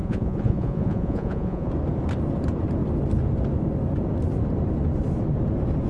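Lorry engine and tyre noise heard from the cab while driving at a steady speed, a constant low rumble with a few faint clicks.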